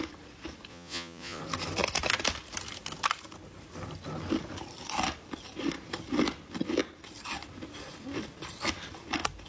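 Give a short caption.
Crushed ice being bitten and chewed close to the microphone.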